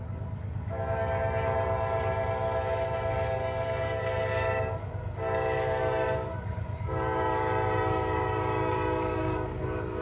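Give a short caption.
Norfolk Southern freight train's diesel locomotive sounding its chime air horn in the grade-crossing pattern.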